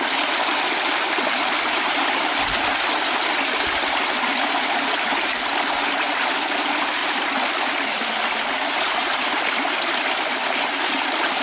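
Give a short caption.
Shallow rocky stream rushing steadily over stones and small cascades.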